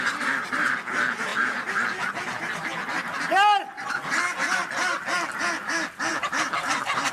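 A flock of domestic ducks quacking in a continuous chorus, several short quacks a second overlapping. About three and a half seconds in there is one louder, higher call.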